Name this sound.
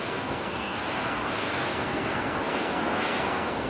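jet engine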